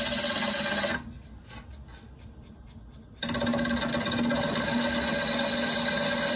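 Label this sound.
wood lathe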